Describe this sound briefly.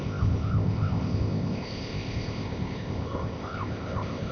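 NS Sprinter electric multiple unit approaching at low speed, a steady rumble and hum as it draws in toward the platform.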